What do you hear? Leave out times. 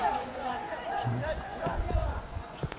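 Footballers' voices calling faintly across an open pitch.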